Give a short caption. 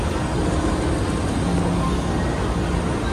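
Steady low rumble and hiss of moving vehicles, without sudden events.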